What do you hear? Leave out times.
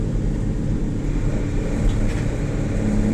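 Isuzu LT133P bus's diesel engine running while the bus is under way.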